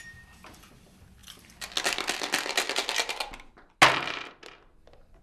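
Dice rattling in a dice cup for about two seconds, then one sharp knock as the cup is slammed down on the table, followed by a few light clicks.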